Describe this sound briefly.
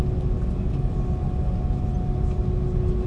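Steady cabin hum inside a parked Airbus A330-200: a low rumble with a constant whine on top.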